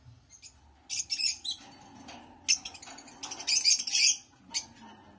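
Small parrots chirping and screeching in short, harsh, high-pitched bursts, starting about half a second in and loudest around the middle.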